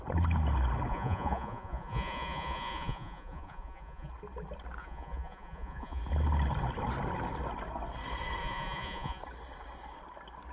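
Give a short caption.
Scuba diver breathing through a regulator underwater: a hiss on each inhale alternates with a loud rush of exhaled bubbles.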